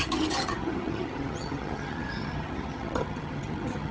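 Light metal clinks and knocks as a stainless steel bowl is lifted out of a pressure cooker: a few in the first second, another about three seconds in, and the sharpest just before the end.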